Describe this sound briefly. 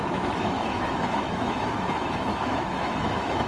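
Electric-hauled Indian Railways express train running past at speed: coaches rushing by with wheels clattering over the rail joints.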